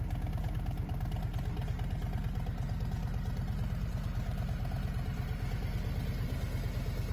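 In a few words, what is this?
motorcycle engine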